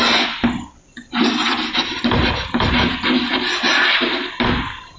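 Chalk writing on a blackboard: a faint run of short scratching strokes as a word is written, stopping near the end.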